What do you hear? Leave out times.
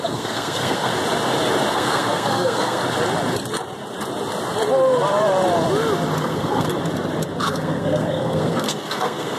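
Indistinct voices and chatter over a steady noisy wash of waves breaking on the shore.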